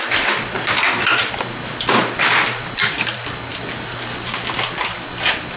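Scattered light clicks and knocks, a few each second, with one sharp click about two and a half seconds in.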